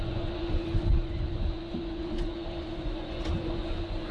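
A boat's engine humming steadily, one even tone, under gusty wind rumbling on the microphone.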